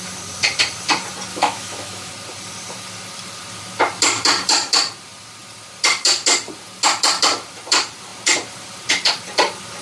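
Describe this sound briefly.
Hammer tapping on hardwood moulding pieces to seat them, in quick runs of several light strikes with short pauses between.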